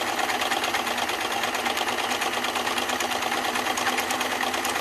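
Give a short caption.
Freshly serviced Kenmore Ultra-Stitch 12 vintage sewing machine running steadily at speed, sewing a multi-point zigzag stitch through fabric. It gives an even motor hum with a fast rhythm of needle strokes.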